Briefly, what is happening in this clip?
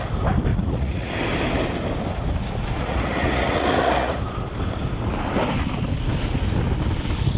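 Wind buffeting the microphone of a camera carried by a moving snowboarder, with the hiss and scrape of snowboard edges sliding and carving over groomed snow, swelling and easing with the turns.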